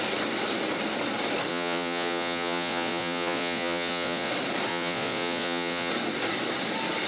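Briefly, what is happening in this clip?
Steady running noise of a passenger train hauled by a Bulleid West Country class steam locomotive, heard from an open carriage window: wheels rolling on the rails and air rushing past, with no single event standing out.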